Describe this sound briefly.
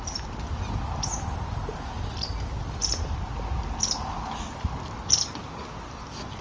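A small bird chirping over and over.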